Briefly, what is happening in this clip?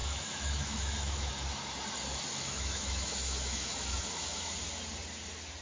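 Class 159 diesel multiple unit passing over a railway bridge, its diesel engines and wheels on the rails giving a heavy rumble with a rushing hiss.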